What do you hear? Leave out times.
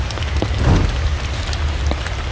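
Raindrops falling on wet leaves and stones: many single drops ticking at irregular intervals over a steady hiss, with a low steady rumble underneath.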